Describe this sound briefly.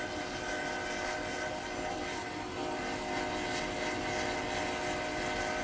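Diesel locomotive's multi-chime air horn blowing long blasts, a chord of several steady tones, broken by three short pauses.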